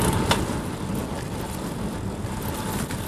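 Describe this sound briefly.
Crossbike rolling along a city road, with a steady low rumble of road and wind noise.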